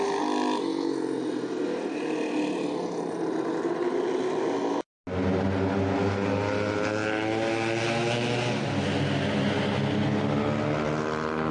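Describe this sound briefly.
Motorcycle engines on a racetrack, several bikes accelerating and passing, their pitch rising and falling.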